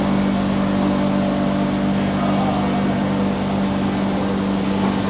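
Namkeen frying plant machinery running: a steady machine hum with a constant low tone under a dense whirring noise, unchanging throughout.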